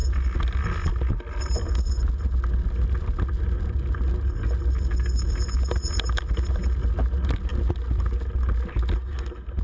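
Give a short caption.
Heavy wind rumble and rattling from a bike-mounted action camera on a mountain bike riding over dirt singletrack, with frequent knocks from bumps in the trail.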